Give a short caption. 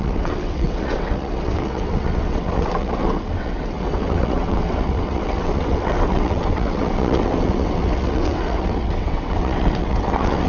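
Mountain bike riding a trail: a steady rumble of tyres over rough ground and wind on the microphone, with scattered rattles and clicks from the bike.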